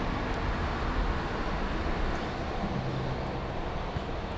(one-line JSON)
{"title": "Raglan St, Waterloo NSW, Australia - Raglan Walk", "date": "2020-07-10 21:15:00", "description": "The centre of Raglan Street Recorded with a Zoom Mic Pro", "latitude": "-33.90", "longitude": "151.20", "altitude": "34", "timezone": "Australia/Sydney"}